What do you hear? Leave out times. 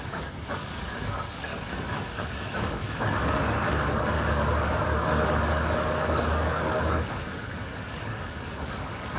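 Historic Lisbon electric tram running slowly, its steel wheels rolling on the rails with a steady low rumble and scattered clicks.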